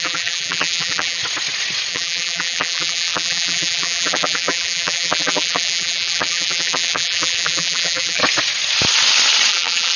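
Kitchen knife slicing mushrooms on a wooden cutting board: sharp, irregular taps of the blade on the board over a faint steady sizzle. About eight and a half seconds in it gives way to a louder, denser sizzle of flour-dusted beef cubes frying in hot oil in a pan.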